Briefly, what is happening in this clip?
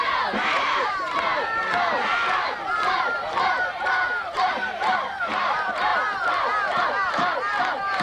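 Football crowd yelling and cheering, many voices overlapping in a steady, unbroken din.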